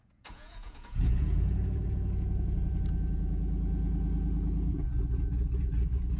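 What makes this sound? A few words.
truck engine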